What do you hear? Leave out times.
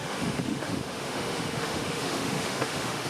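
Wind rumbling on the microphone over outdoor ambience while walking.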